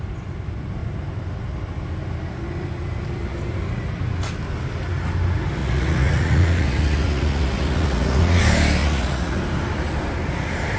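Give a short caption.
Road traffic with a steady low rumble.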